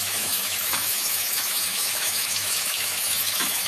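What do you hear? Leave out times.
Onion and green capsicum sizzling in hot oil in a steel kadai, a steady frying hiss with a few light scrapes and taps of a steel spatula as they are stirred.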